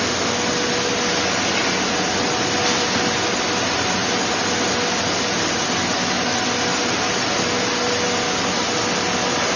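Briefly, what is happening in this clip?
Steady industrial din of a meat-plant boning room: a constant loud hiss of running machinery with a steady hum underneath.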